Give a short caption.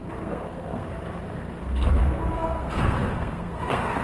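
Ice hockey play in front of the net: a series of sharp knocks and clacks from sticks and puck.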